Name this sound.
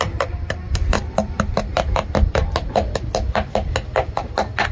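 knife tapping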